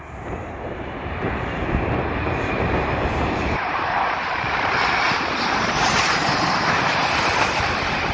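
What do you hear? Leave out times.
Twin-engine jet airliner on final approach to land.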